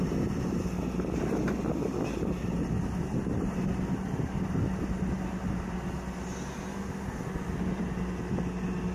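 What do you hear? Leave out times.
Hyundai 210 crawler excavator's diesel engine running steadily as it works its boom and bucket, the level swelling and dipping a little with the load.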